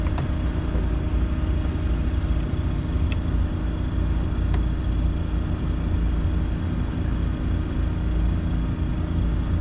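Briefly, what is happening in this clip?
An engine running steadily at constant speed, a low, even drone with a fixed hum.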